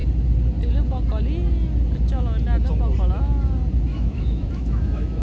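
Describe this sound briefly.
Steady low rumble of an airliner cabin in flight, with a young child's voice calling and babbling over it in short rising-and-falling bursts.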